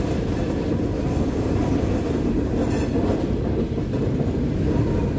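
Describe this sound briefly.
Norfolk Southern coal hopper cars rolling past: a steady heavy rumble of wheels on rail, with squealing wheels that come and go.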